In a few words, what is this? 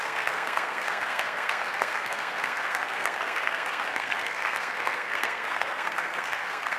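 applause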